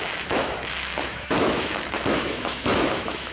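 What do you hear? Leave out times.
Strings of firecrackers going off in a dense, irregular crackle of sharp bangs.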